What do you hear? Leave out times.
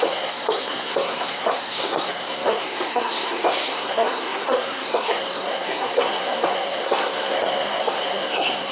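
Insects shrilling steadily in several high tones.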